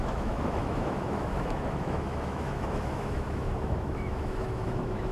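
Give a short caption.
Surf washing and wind buffeting the microphone, a steady rushing noise throughout.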